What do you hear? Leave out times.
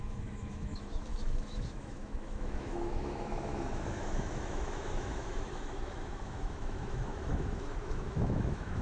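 Wind buffeting the microphone of a camera worn by a cyclist riding a bicycle on pavement, with tyre rumble underneath.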